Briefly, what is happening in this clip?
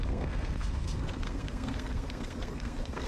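Mountain bike ridden over a rough, rocky trail: tyres crunching and the bike rattling with constant clicks and clatter over a steady low rumble.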